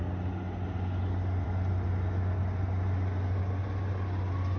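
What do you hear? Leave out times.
Kubota combine harvester running steadily while it cuts and threshes rice: a constant diesel engine drone with a strong low hum and the noise of the working machinery.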